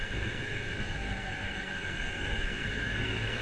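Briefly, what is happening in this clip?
Kymco Agility 50cc scooter engine running while ridden, its pitch rising and falling several times as it speeds up and eases off, over a steady hiss of road and wind noise.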